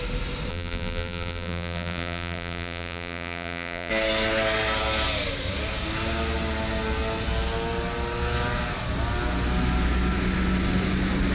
Daye Rd., Beitou Dist. - Sitting on the roadside
Sitting on the roadside, Hot weather, Cicadas sound, Traffic Sound
Beitou District, Taipei City, Taiwan, 9 July